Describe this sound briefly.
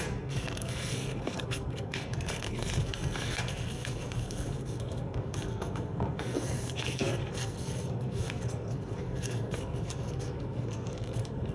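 A sheet of paper being folded and creased by hand.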